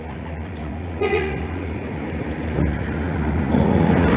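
Road traffic: a vehicle horn toots briefly about a second in, over the low running of vehicle engines. Another engine grows louder toward the end.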